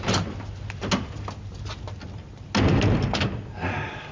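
A door being shut behind departing visitors: a few light knocks and clicks, then one sudden solid thump as it closes, a little under three seconds in.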